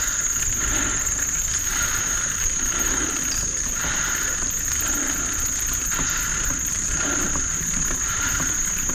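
A steady high-pitched drone of insects from the woods, over the low rumble of a bicycle rolling along a dirt trail, with a soft swell recurring about once a second.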